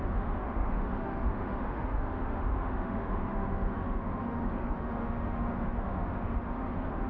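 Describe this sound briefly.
A car driving, with steady road and tyre noise.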